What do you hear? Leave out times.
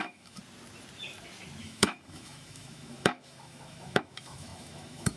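Heavy cleaver chopping raw chicken pieces on a wooden chopping block.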